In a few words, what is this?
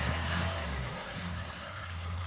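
off-road vehicle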